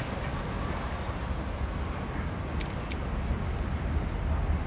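Steady low outdoor rumble of urban background noise, like distant road traffic, growing slightly louder, with two faint ticks about three seconds in.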